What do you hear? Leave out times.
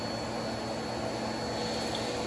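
Upright vacuum cleaner running with its hose and narrow nozzle sucking up confetti, sequins and plastic bits from carpet: a steady motor whine with the rushing of air, and scattered sharp clicks and rattles as pieces are pulled up the hose.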